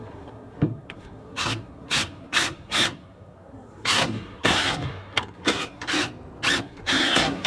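DeWalt cordless drill driving screws into pine boards in about a dozen short bursts of the trigger. One longer run near the end has a whine that rises and falls.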